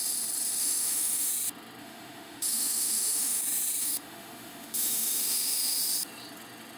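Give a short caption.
A tiger eye cabochon on a dop stick pressed against a wet, spinning 600-grit diamond wheel in five separate grinding passes, each a high scraping hiss that starts and stops sharply, the last one short. The cabbing machine's motor runs steadily between passes.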